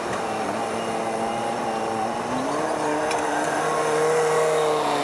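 Deutz-Fahr Agrotron tractor's diesel engine running as the tractor drives off, its note rising from about halfway and dropping again near the end.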